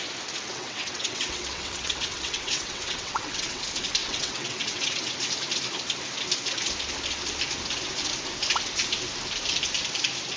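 Steady rain falling, an even hiss full of small drop patters.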